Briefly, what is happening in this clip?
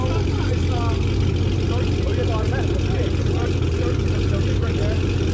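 Chevrolet Camaro ZL1's supercharged V8 idling at the exhaust with a steady low burble.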